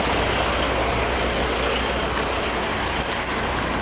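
Heavy dump truck driving past, a steady engine rumble under continuous road noise.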